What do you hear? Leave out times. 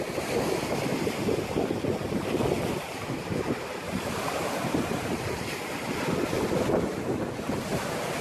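Lake surf breaking and washing over a rocky shoreline in a strong onshore wind, with wind buffeting the microphone.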